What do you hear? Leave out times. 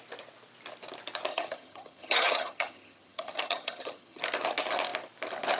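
Dog nosing and pawing at a hard plastic treat puzzle.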